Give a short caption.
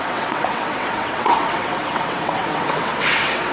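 Tennis rally on a clay court.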